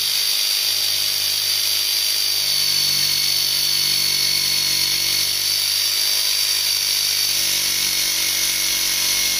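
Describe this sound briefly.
Corded electric jigsaw running steadily as it cuts through the bathroom floor panel, with a high motor whine over the blade's sawing.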